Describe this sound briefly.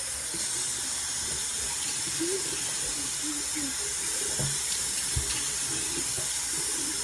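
Bathroom sink tap running steadily into the basin while water is splashed onto a face.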